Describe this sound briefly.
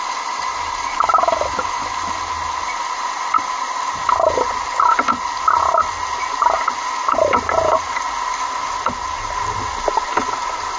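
Underwater recording from a camera in a housing on a handheld rig.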